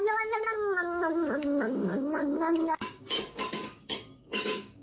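A cat's long yowl of about three seconds, gliding down in pitch and wavering, followed by a run of short, sharp knocks.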